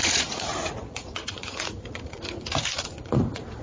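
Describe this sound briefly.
Plastic pens handled over a wooden table: scattered light clicks and taps as they knock against each other and the tabletop, with short bursts of rustling.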